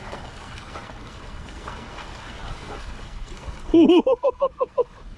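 Steady rushing and gurgling of water at the lake's edge. About three and a half seconds in, a person's voice cuts in with a quick run of about six short, rising-and-falling syllables, the loudest sound here.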